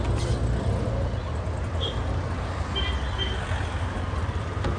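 Auto-rickshaw running in traffic, heard from inside the open cab: a steady low engine rumble under road noise, with a few short high beeps about one and a half and two and a half seconds in.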